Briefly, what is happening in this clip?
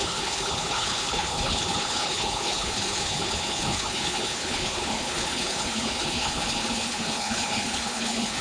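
Saddle tank steam locomotive standing in steam, a steady hiss of escaping steam.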